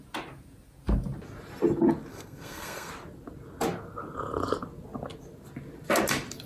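Small tabletop handling sounds: a ceramic mug and things on the table knocked and set down, several light knocks and clicks with soft rustling between them. The strongest is a dull thump about half a second in, and a sharp click cluster comes near the end.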